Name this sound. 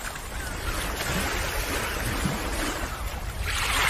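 ocean waves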